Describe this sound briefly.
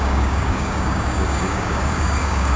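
Freight train tank cars rolling past: a steady rumble and clatter of steel wheels on rail.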